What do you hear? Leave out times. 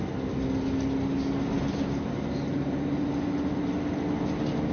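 Volvo B10BLE three-axle bus with a ZF automatic gearbox heard from inside the cabin: the engine and gearbox give a steady whine over the running noise.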